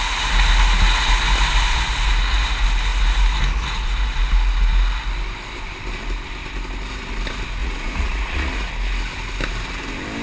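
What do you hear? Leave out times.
Off-road vehicle engine running under way on a dirt trail, with heavy wind rumble on the microphone.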